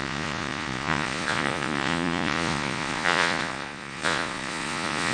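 JCB 4CX backhoe loader's diesel engine running steadily, with its backhoe bucket scraping and knocking on broken asphalt and rubble several times.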